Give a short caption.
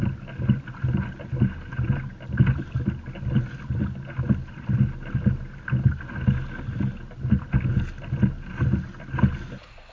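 Kayak on choppy water.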